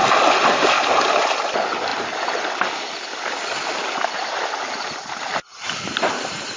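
Chest waders sloshing through shallow marsh water, the splashing steps slowly fading as the wader moves away. A single sharp click a little under three seconds in, and the sound cuts out for a moment about five and a half seconds in.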